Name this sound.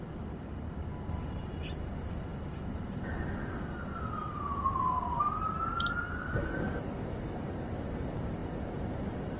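hiss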